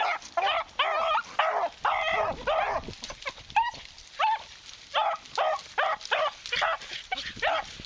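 Beagles baying in a string of short, pitched calls, a few a second, thinning out briefly around the middle. This is the hounds giving tongue as they run a rabbit on its scent.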